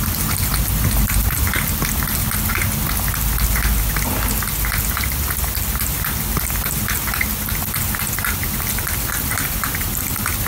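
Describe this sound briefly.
A cat chewing and lapping wet cat food from a stainless steel bowl.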